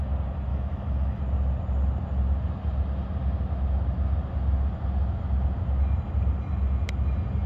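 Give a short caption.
Approaching diesel locomotive.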